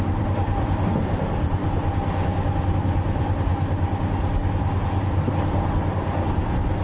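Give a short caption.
Double-decker AC express coach running at speed on the track, heard at the coach doorway.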